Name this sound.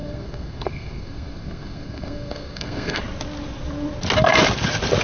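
firewood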